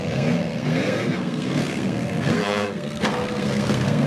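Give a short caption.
Several front-wheel-drive demolition derby cars' engines revving hard and rising and falling in pitch all at once.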